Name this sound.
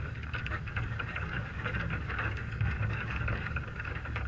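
SUV engine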